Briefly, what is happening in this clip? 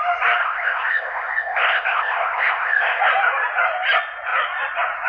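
A pack of hunting dogs yelping and baying together in a dense, continuous chorus, as they do when chasing a wild boar.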